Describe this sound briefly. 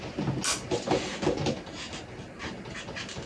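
Flat iron working hair.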